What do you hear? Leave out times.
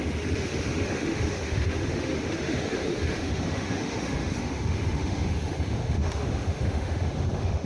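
Wind buffeting the microphone over ocean surf washing against rocks, a steady, rumbling noise that rises and falls.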